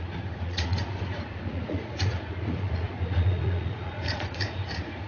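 Scattered light clicks and rustles of hands picking over and trimming a bunch of fresh coriander with a knife, with bangles clinking on the wrists, over a steady low hum.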